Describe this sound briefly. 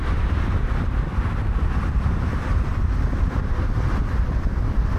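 A car driving, heard as a steady low rumble of road and wind noise.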